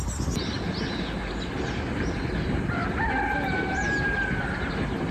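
Outdoor birdsong over a steady low background rumble: small birds chirping throughout, and a little past two and a half seconds in, one long drawn-out call lasting nearly two seconds.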